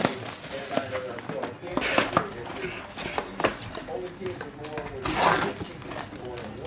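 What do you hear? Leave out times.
Cardboard trading-card box being torn open along its perforated strip and its foil card packs handled, crinkling: scattered rips and rustles.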